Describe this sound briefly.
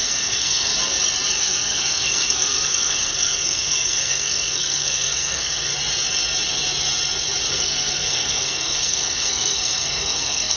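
Vertical band-knife foam cutting machine running with its blade band turning while it cuts foam sheets: a loud, steady mechanical noise with a strong high hiss.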